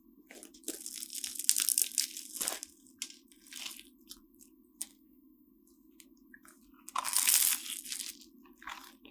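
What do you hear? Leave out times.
Flaky almond-topped croissant crunching as it is torn and eaten close to the microphone.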